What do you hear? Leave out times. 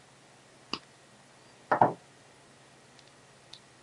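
Small Crescent diagonal cutters snipping through resistor leads.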